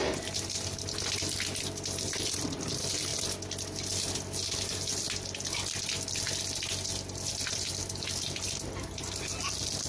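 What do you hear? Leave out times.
A stream of water pouring onto a water-filled balloon held in cupped hands, splashing off its rubber surface and dripping and spattering down, with a steady low hum underneath.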